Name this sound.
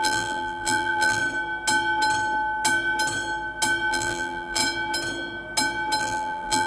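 crossing bell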